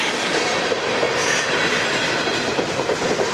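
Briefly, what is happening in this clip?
Freight cars of a long mixed freight train rolling past at close range: a steady, loud rumble and clatter of steel wheels on the rails.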